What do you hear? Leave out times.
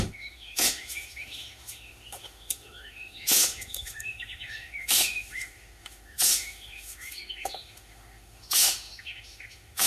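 A hatchet chopping a dry log, splitting wood for a samovar fire.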